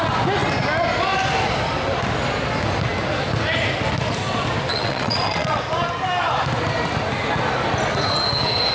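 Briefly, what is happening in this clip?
Basketball game sounds in a gym: continuous overlapping chatter and shouts from spectators and players, with a basketball bouncing on the hardwood floor and occasional short squeaks.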